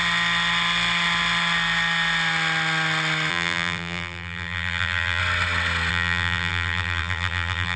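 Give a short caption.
Nitro glow engine of a Big Stik 60 RC plane running with its propeller, heard from a camera mounted on the plane.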